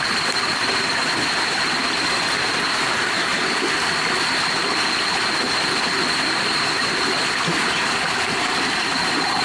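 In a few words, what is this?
stream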